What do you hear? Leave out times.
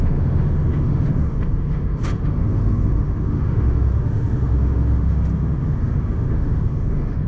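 Renault T480 truck's 13-litre straight-six diesel running on the move, heard from inside the cab as a steady low rumble with road noise.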